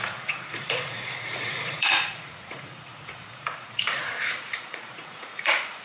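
A wooden spoon clicking and scraping against a ceramic bowl as food is scooped, with soft chewing and mouth sounds between. There are several sharp clicks, the loudest about two seconds in.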